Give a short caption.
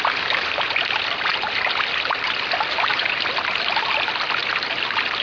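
Small garden-pond waterfall and fountain running, water splashing and trickling steadily into the pond.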